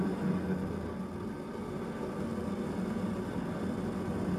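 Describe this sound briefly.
Half a litre of water in a kettle over two burning solid fuel tablets, hissing and rumbling steadily as it comes to the boil.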